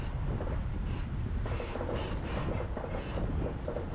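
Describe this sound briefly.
Road noise from a moving vehicle: a steady low rumble with irregular rattles and knocks as it drives over a rough road.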